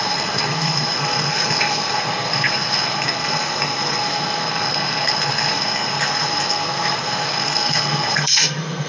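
Vacuum pump running steadily, pulling a vacuum on the chamber to degas clear resin. Near the end there is a single sharp click, after which the pump's steady tone stops.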